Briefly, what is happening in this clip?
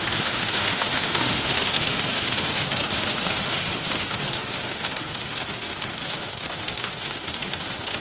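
Heavy wind-driven rain from a supercell's downpour pelting a vehicle, a dense, steady patter and hiss that stays even throughout.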